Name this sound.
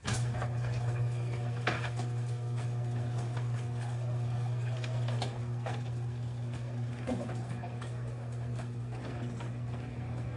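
garage door opener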